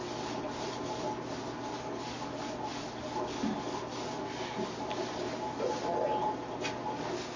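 Hands scrubbing shampoo lather into a wet German Shepherd's fur, a steady run of irregular rubbing strokes.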